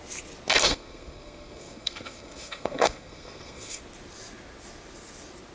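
Two short rustles of a paper sheet being handled and shifted on a drawing desk, a louder one about half a second in and a softer one about two and a half seconds in, with near silence between.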